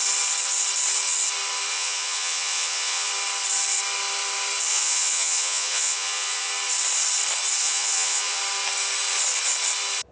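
Ryobi BDS-1010 belt sander running with a steady hum while a steel round scraper is ground on the belt: a hissing grind comes in five or so passes as the tool edge touches the abrasive, striking small sparks. The sound cuts off sharply near the end.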